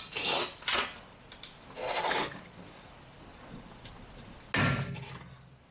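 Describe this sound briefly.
A spanner being forced against a seized tie rod end locking nut, freshly heated with an induction heater: a few short scraping strains.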